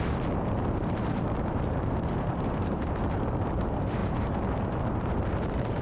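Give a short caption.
Steady wind and road noise of a moving car, with wind rushing over the microphone.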